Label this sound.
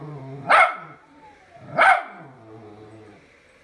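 dog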